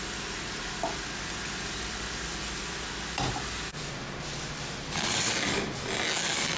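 Wooden spatula scraping and rubbing in a frying pan at a burnt, stuck banana-and-egg pancake, over a steady hiss. A sharp knock comes about three and a half seconds in, then two longer, louder scrapes near the end.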